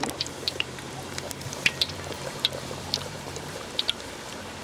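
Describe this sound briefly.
Chicken samosas frying in hot oil: a steady sizzling hiss with many sharp pops and crackles.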